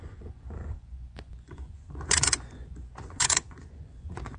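Hand screwdriver driving in and tightening small trim screws under a car's dash radio: faint light clicks, and two short scraping bursts about two and three and a half seconds in.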